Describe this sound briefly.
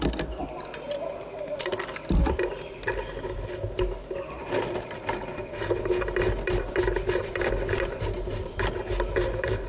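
Thin bamboo strips rubbing and clicking as they are wound tightly by hand into a coil, building up the bamboo base of a piece of Burmese lacquerware. A rapid, dense patter of small clicks and scrapes, with a few sharper knocks.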